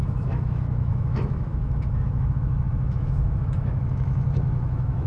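A charter fishing boat's engine running steadily with a constant low hum.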